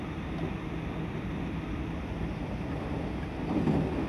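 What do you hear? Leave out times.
Steady running noise of a train heard from inside the carriage: rumble and rail noise under a constant low hum.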